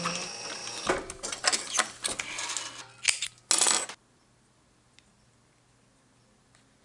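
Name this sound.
leatherworking tools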